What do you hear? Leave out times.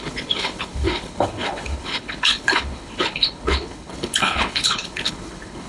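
Scattered clinks, taps and scrapes of metal tongs on a cast-iron skillet and a stainless steel camping cup as cooked sausages and vegetables are handled and picked out of the pan.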